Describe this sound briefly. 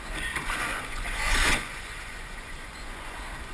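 Double scull being rowed at a steady, unhurried stroke rate.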